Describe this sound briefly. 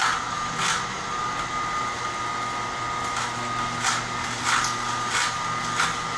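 Horizontal masticating juicer's motor running with a steady hum as stems of poor man's pepper are fed into its auger, with many sharp cracks and snaps as the stalky stems are crushed.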